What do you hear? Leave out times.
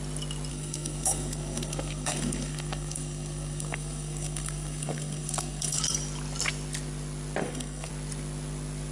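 Ice and glass clinking as a drink is sipped from a stemmed glass with ice cubes and set back down.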